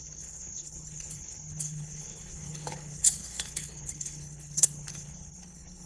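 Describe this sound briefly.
Metal spoon stirring fish-sauce dipping sauce in a small ceramic bowl to dissolve the sugar and MSG.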